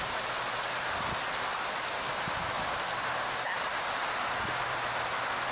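Insects trilling: a steady, high-pitched, fast-pulsing buzz that carries on without a break, with one sharp click about three and a half seconds in.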